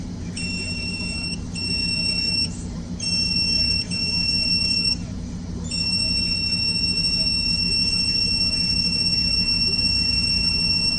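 A multimeter's continuity buzzer beeps in on-and-off stretches of about a second, then sounds one steady beep for about five seconds before cutting off, while the probe rests on a capacitor that tested bad. Beeping there means the capacitor is shorted to ground. A low steady hum runs underneath.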